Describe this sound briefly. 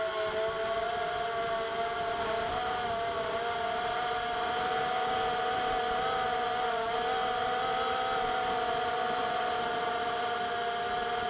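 Hexacopter's six electric motors and propellers whining steadily in flight, two steady tones that drift slightly in pitch, over a low rushing of wind on the onboard microphone.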